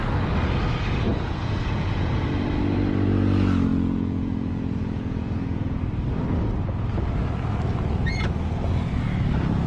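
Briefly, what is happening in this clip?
Motorcycle on the move: steady wind and road rush with the engine note underneath.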